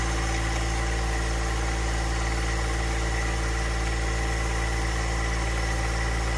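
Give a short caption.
John Deere 1025R compact tractor's three-cylinder diesel engine running at a steady, even speed while the tractor is manoeuvred.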